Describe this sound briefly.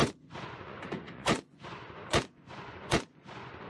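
PTR-91 .308 semi-automatic rifle firing.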